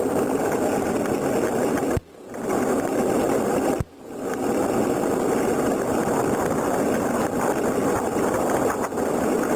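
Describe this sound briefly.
Steady rushing rumble of a wooden soapbox cart's wheels on asphalt, mixed with wind, heard from a camera on the cart as it coasts downhill.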